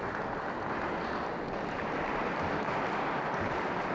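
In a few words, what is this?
applause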